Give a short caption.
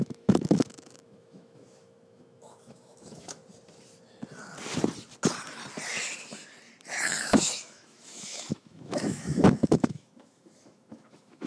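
Handling noise from a camera being thrown and tumbled: clusters of knocks and rubbing against the microphone.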